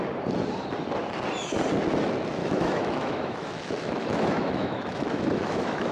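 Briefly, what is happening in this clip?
Fireworks going off in a dense, unbroken barrage of bangs and crackles.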